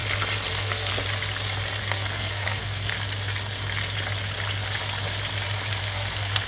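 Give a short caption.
Marinated chicken drumsticks deep-frying in hot oil in a wok: a steady sizzle with occasional small pops, over a low steady hum.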